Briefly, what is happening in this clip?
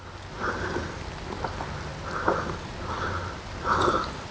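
Steady light rain falling.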